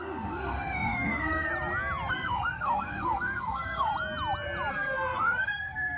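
Several police vehicle sirens sounding at once. A fast yelp sweeps up and down about two to three times a second, over slower wails that glide up and down over several seconds.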